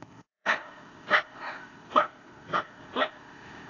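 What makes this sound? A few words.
dog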